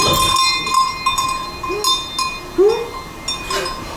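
Small metal bells ringing, struck lightly several times so their tones hang on, with a few short squeaky vocal sounds in between.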